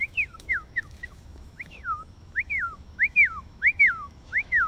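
A person whistling a string of about a dozen clear notes, each sliding up and then down, mostly in quick pairs and loudest in the second half.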